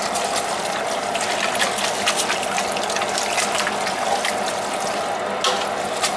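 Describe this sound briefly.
A spoon stirring a thick chili mixture of ground beef and diced tomatoes in a large stainless steel pot, with wet sloshing and scattered scrapes and clicks against the metal over a steady background hum.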